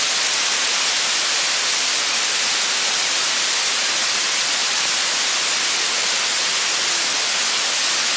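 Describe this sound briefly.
Waterfall pouring down a narrow rock gorge into a pool: a loud, steady, unchanging hiss of falling water.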